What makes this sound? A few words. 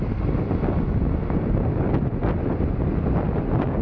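jet engine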